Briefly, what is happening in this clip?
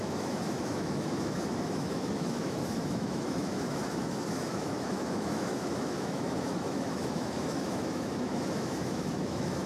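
Freight train of covered boxcars and open wagons rolling through at speed.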